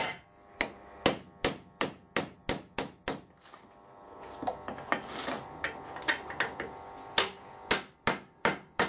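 Hammer tapping a tight-fitting bush into the bore of a tractor injector pump part: sharp metallic taps, about three a second, in two runs with a short pause between them.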